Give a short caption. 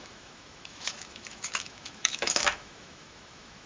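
Coloured pencils being handled: light clicks and clinks of wooden pencils being set down and picked up, in short scattered clusters, with brief scratchy pencil strokes on paper.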